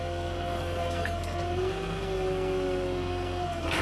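Moffett truck-mounted forklift engine running steadily as the machine drives alongside the flatbed. About one and a half seconds in, its pitch shifts as the engine speed changes, and near the end there is a short burst of hiss.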